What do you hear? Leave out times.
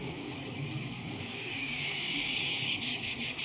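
A steady chorus of insects trilling high.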